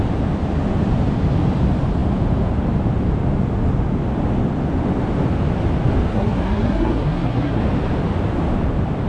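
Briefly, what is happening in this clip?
Sea waves surging against a rocky shore and washing in and out of a hole in the rock ledge, a continuous rushing with wind buffeting the microphone.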